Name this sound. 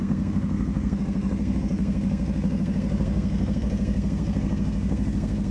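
motorcycle engine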